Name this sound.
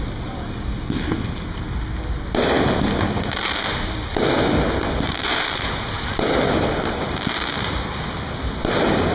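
fireworks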